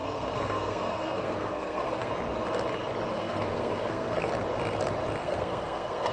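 Philips electric hand mixer running steadily with its beaters in a glass bowl, creaming margarine and sugar until the sugar dissolves. It switches off and winds down near the end.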